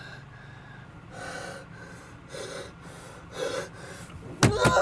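A man breathing hard in short ragged gasps about a second apart, then breaking into a loud anguished cry near the end.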